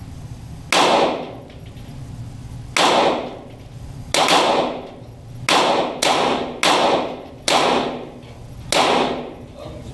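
.22 Walther GSP target pistol shots: eight single shots at uneven intervals, each with a sharp crack and a short echo dying away.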